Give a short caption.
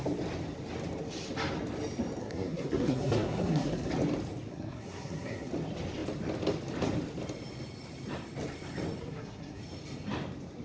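Korail Class 311000 electric multiple unit running over the tracks, heard from inside the carriage: a steady rumble of wheels on rail with clickety-clack over joints and points.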